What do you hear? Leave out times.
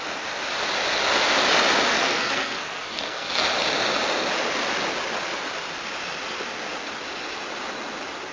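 Small sea waves breaking and washing up a beach.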